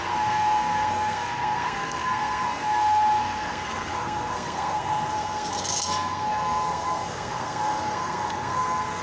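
Civil defense outdoor warning siren sounding a steady, unbroken tone during its scheduled test, over a low haze of city traffic.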